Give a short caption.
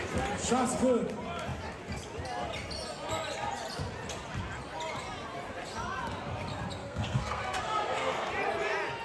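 A basketball being dribbled on a hardwood gym floor, with scattered knocks from the ball.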